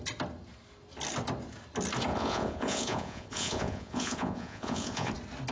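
Hand socket ratchet clicking in repeated back strokes as it loosens a pivot bolt under the dash; the clicking starts about a second in.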